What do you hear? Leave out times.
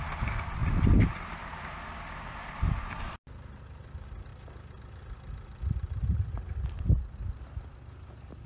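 A tractor's front-mounted snow blade scrapes snow along a paved road over the steady hum of the tractor's engine.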